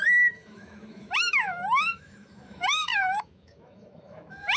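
Rose-ringed parakeet giving four gliding calls, each sweeping up and then down in pitch, with short pauses between them.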